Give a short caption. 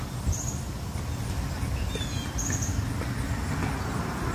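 Wind buffeting the microphone, a low rumble.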